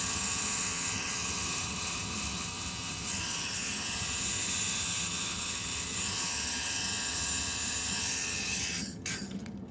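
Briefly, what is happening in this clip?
Custom-built tattoo machine buzzing steadily as it runs needles into skin, its level shifting a little as it works.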